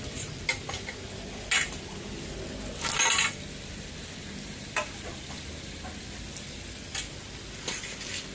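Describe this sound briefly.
Scattered splashes and light knocks of water being handled in a netted keep-basket for caught catfish.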